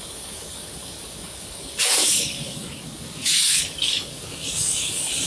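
Compressed air hissing from the air-brake hose between a locomotive and a passenger coach as it is vented during coupling. There are two loud blasts, about two and three and a half seconds in, then a short hiss and a longer, softer one.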